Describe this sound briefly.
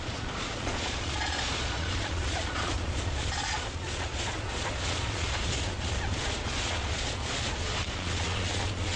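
Rustling and crackling of ivy and leaf litter underfoot and against a metal detector's coil as it is swept along the ground, with a low steady rumble underneath.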